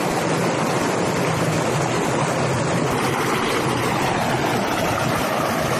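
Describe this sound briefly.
Shallow rocky stream running over and between boulders, a steady rush of water.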